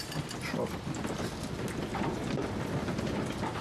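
Steady rain falling, heard from inside a travel trailer through an open, screened window, with a single sharp knock about two and a half seconds in.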